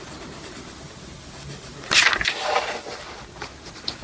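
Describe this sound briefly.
Coloured pencil scratching faintly on paper while a drawing is coloured in.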